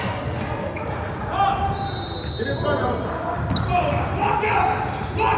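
A basketball bouncing on a hardwood gym floor during play, with scattered shouts and voices of players and spectators echoing in the large hall.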